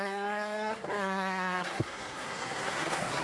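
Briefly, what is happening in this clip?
Ford rally cars (Fiesta and Ka) passing one after another on a gravel forest stage. Their engines rev hard, rising and falling in pitch through gear changes and lifts, while the tyres work on loose gravel.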